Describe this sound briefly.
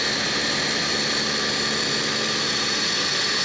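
Avro RJ100 Honeywell LF507 turbofan spooling up during engine start: a steady high-pitched jet whine and rush.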